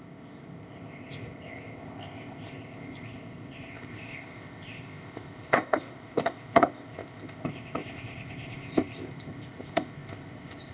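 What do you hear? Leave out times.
Cordless drill-driver running in several short bursts.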